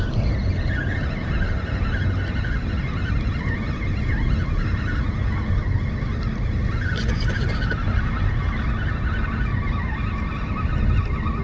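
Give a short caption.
Wind buffeting the microphone: a steady low rumble with no letup.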